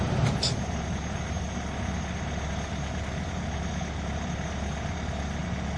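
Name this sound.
engine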